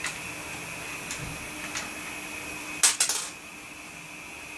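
Bare computer parts running on a bench, including a spun-up hard drive and power supply: a steady high whine over a low hum and hiss. There are a few light clicks, then a quick cluster of sharp clicks about three seconds in, after which the hiss drops slightly.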